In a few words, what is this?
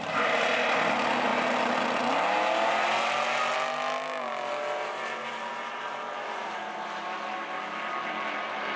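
drag car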